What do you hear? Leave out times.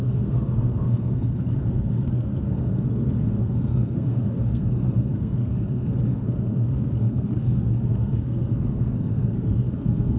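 Steady low drone of an airliner in flight heard inside the passenger cabin: jet engine and airflow noise, constant in level and pitch.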